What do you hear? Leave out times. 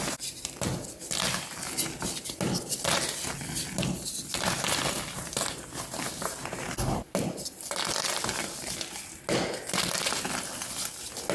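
Blocks of gym chalk crushed and crumbled in the hands: irregular crunches, some sharp and loud, over softer crumbling and crackling as the chalk breaks into powder and crumbs.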